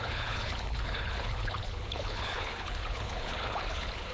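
Shallow lake water lapping and trickling around a person kneeling in it, with a few faint small splashes and a steady low rumble underneath.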